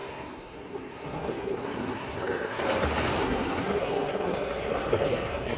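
Water splashing and churning as a child swims along the pool wall, kicking; the splashing builds and is louder from about two and a half seconds in.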